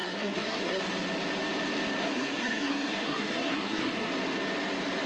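Cast iron brake block with 3% phosphorus clamped at full force against the spinning wheel of a full-scale railway brake dynamometer, during a simulated emergency stop from 110 km/h. The wheel is still slowing, and the sound is a loud, steady grinding rush with a low drone under it.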